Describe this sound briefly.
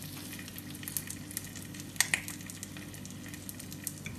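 Beef rib slices and shredded cheese sizzling in a nonstick frying pan, with a metal fork clicking against the pan now and then as the meat is moved.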